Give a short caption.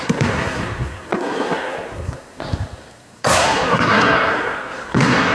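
Basketballs bouncing on a concrete floor as they are dribbled and shot, a run of irregular sharp thuds, each with a long echo off the bare steel walls of a large empty barn.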